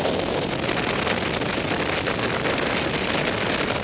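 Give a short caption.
Motorcycle on the move at a steady speed.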